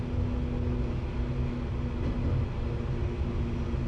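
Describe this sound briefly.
KiHa 120 diesel railcar running along the line, heard from inside behind the cab: a steady engine drone over the rumble of wheels on rails.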